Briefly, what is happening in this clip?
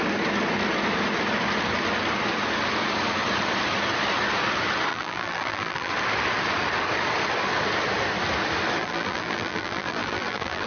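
Several model trains running on their track: a steady, noisy whir of wheels and motors with a faint hum, swelling slightly now and then.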